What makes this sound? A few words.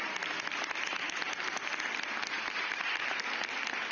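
applause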